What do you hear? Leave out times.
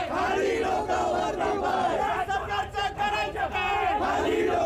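Crowd of protesters shouting slogans, many voices overlapping, loud and continuous.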